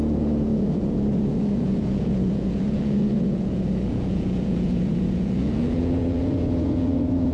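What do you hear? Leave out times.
Hangar 9 Timber 110 RC airplane's motor and propeller in flight, heard from the camera on board.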